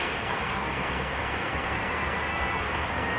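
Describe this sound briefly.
Steady background noise of city traffic.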